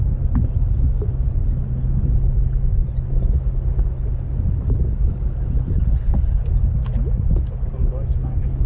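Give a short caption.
Wind rumbling on the microphone over choppy water around a small boat, with a steady low hum underneath.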